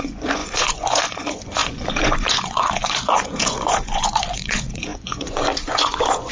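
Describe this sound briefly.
Close-up crunching and chewing of crisp Korean fried food (twigim), with dense crackles and bites throughout.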